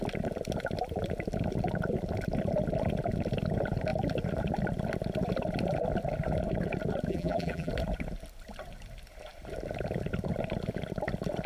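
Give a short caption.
Muffled rushing and sloshing of seawater heard underwater just below the surface, as waves move the water around the swimmer.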